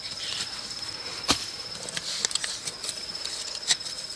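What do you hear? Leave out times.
Irregular scrapes and knocks of a small hand digging tool chopping and prying in root-filled soil.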